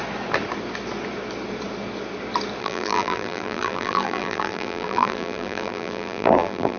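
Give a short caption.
Water poured slowly from a glass measuring cup into a plastic drink pouch: a faint trickle with small drips.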